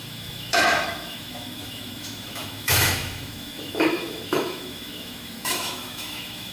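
Several separate metal knocks and clanks as a frying pan is set down on a tabletop gas stove and the burner is lit, the loudest about two and a half seconds in.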